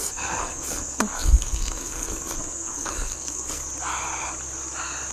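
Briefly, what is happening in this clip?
Steady high-pitched drone of insects, with crunching now and then as grilled frog is chewed.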